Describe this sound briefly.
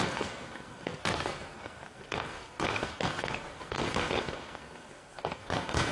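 Fireworks display: aerial shells and ground-fired effects bursting in rapid clusters of sharp bangs and crackles, with short lulls between the volleys.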